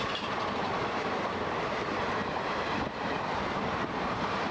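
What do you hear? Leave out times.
WDP-4D diesel-electric locomotive (EMD two-stroke V16) running hard as it approaches.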